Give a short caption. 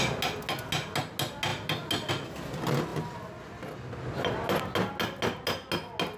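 Chipping hammer knocking slag off a fresh stick weld on steel angle iron.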